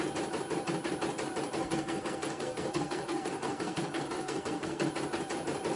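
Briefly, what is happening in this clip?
CNY E900 computerised embroidery machine stitching a design: a rapid, even mechanical clatter of the needle at work, running steadily without a pause.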